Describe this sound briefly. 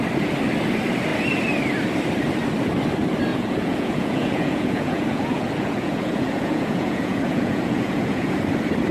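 Ocean surf breaking and washing in steadily along the shore, with a few faint distant voices of people in the water.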